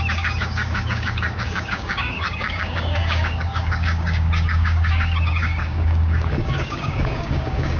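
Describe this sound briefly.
A flock of backyard chickens clucking and calling, many short overlapping calls running on without a break.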